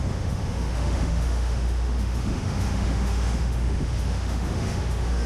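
Tour boat's engine droning steadily, with wind and rushing water over it.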